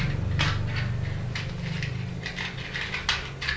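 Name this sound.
kitchen utensils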